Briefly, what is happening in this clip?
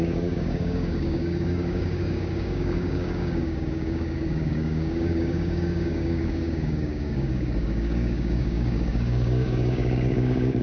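Kawasaki Ninja four-cylinder sportbike engine running on an aftermarket exhaust while warming up on choke, unevenly, with a misfire the owner hears as not all cylinders firing after a spark plug change.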